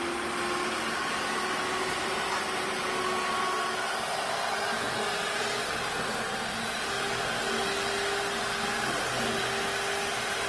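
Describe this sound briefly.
Electric hand mixer running steadily, its beaters whisking batter in a stainless steel bowl: a steady motor whine over a hiss.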